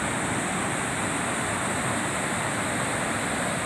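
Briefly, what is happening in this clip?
Steady rush of water pouring through a concrete weir's spillway, an even noise with no breaks.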